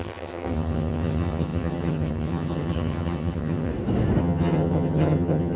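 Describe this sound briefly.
Tokaido Line electric commuter train moving along a station platform.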